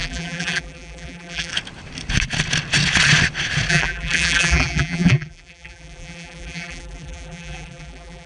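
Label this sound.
rustling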